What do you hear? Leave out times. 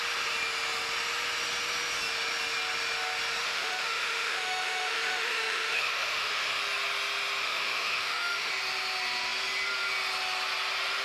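Small angle grinder with a heavy wire brush attachment scouring rust off a steel barbecue plate: a steady motor whine over a harsh scratching hiss of wire on metal.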